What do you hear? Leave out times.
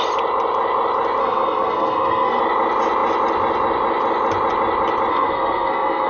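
RC Komatsu WA470 wheel loader running with a steady, many-toned hum.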